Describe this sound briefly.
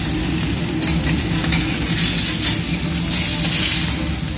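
Kobe beef sizzling on a steel teppanyaki griddle, a steady frying hiss.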